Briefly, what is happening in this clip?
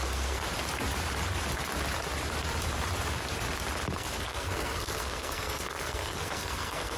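Steady rain falling, with a few sharp single drop hits standing out.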